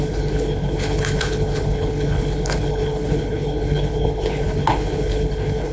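Mouth sounds of eating finger food: a few soft wet clicks and smacks, with one sharp click about four and a half seconds in, over a steady electrical hum.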